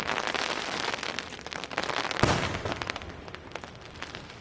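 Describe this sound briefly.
Aerial fireworks shells bursting in a quick run of sharp bangs.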